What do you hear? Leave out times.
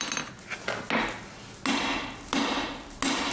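Hand hammer striking red-hot bar stock laid over a round fuller on an anvil.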